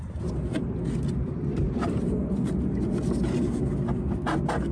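Plastic engine air box being tugged up off its mounting studs and rubber grommets: a few scrapes and knocks, the strongest near the end, over a steady low rumble.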